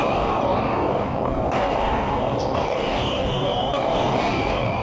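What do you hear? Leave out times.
Indoor badminton doubles.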